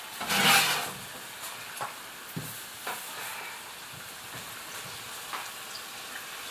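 Cottage-cheese dough rings deep-frying in hot oil, a steady sizzle with a much louder burst of sizzling about half a second in. A few light clicks come later.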